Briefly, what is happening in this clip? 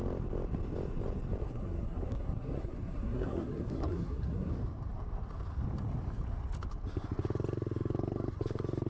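Honda CRF70 pit bike's small single-cylinder four-stroke engine running as the bike is ridden over a dirt road, with some rattling clatter.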